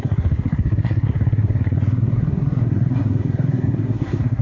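A small engine running steadily with a fast, even low throb.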